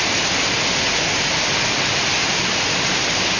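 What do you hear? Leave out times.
Waterfall: water falling and splashing in a steady, even hissing rush, with little low rumble.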